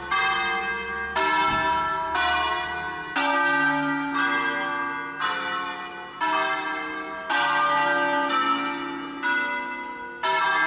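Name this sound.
church bells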